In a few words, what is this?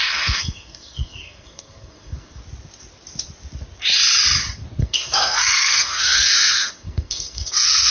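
golden oriole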